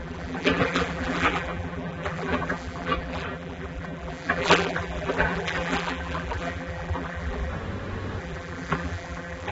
Sec., Huanhe W. Rd., Banqiao Dist., New Taipei City - The construction site
The construction site, Traffic Sound
Zoom H4n +Rode NT4